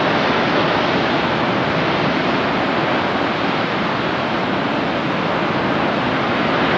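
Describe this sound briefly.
Heavy sea surf: big waves breaking and surging over a beach and rocks in a continuous rush of water.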